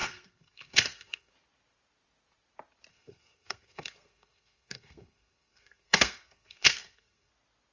Sound effects > Objects / House appliances
Stapler stapling papers together